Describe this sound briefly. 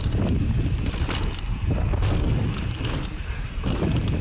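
Full-suspension mountain bike ridden over small dirt doubles: knobby tyres rolling over packed dirt and dry leaves, wind rumbling on the microphone, and the bike rattling and knocking through the take-offs and landings.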